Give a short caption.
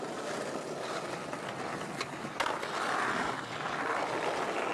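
Skateboard wheels rolling over concrete and asphalt, with sharp clacks of the board popping and landing several times.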